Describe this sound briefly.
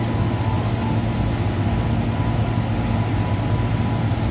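Industrial glove-washing machinery running steadily: a continuous low hum with a thin, steady tone above it.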